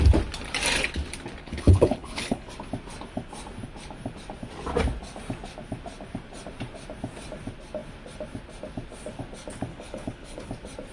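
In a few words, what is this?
rubber tubing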